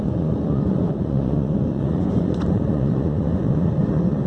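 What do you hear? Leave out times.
Steady drone inside a jet airliner's cabin during descent: turbofan engine and airflow noise with a constant low hum.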